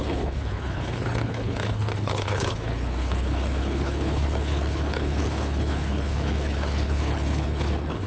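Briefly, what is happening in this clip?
Honda Vario scooter being ridden on a test ride: its single-cylinder engine and belt drive hum steadily, easing off and picking up again a few times, over road and wind noise. A few brief knocks come through as it goes over the surface; the rear license-plate holder has just had its clips wrapped in tape to stop it rattling.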